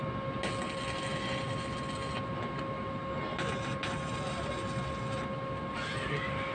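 Stick (arc) welding on a steel frame: the arc crackles and hisses for several seconds, struck with a sharp click about half a second in and broken off and restruck near the middle, over a steady hum.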